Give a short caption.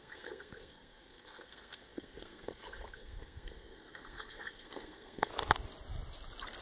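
Water dripping and sloshing softly as a wet cast net and its rope are gathered up by hand in waist-deep river water.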